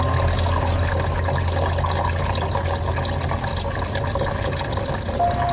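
Small tabletop water fountain running: a thin stream of water pours steadily from a hose spout into a shallow water-filled basin, with a continuous trickling splash.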